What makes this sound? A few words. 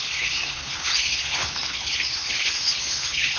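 outdoor ambience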